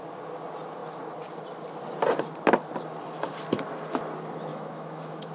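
A steady buzzing hum runs throughout, with a handful of sharp knocks and bumps between about one and a half and four seconds in, the first two the loudest.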